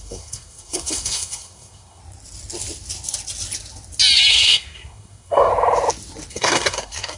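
Southern yellow-billed hornbill pecking at a plastic seed feeder: scattered short taps of the bill. About three and a half seconds in come two short buzzy animal calls, a high one and then a lower one, which are the loudest sounds here.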